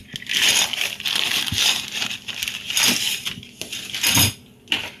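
Plastic packaging rustling and crinkling as a thin plastic push rod and a pair of tweezers are handled out of their wrapping, irregular and mostly high-pitched, with a couple of sharper clicks in the second half.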